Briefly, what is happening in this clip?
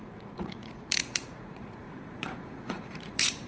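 Hand-held blade cutting at the edge of a cardboard box: scattered scraping strokes and sharp clicks.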